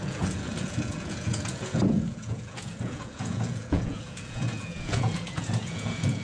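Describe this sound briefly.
A steady low hum of the boat's machinery, with scattered knocks and clatter of fish and gear being handled on deck.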